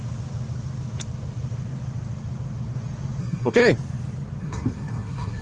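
Steady low hum of an idling vehicle engine, with a faint click about a second in.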